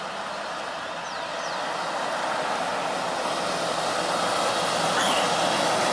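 Loaded Volvo FH 540 tractor-trailer climbing a steep grade under load, its engine and turbo noise swelling steadily louder as it approaches and draws level, with a thin high whistle running over it.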